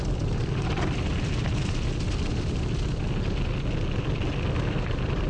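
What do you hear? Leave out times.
Wind buffeting the action-camera microphone and tyre rumble on gravel as a Kona Hei Hei mountain bike rolls along a dirt farm track.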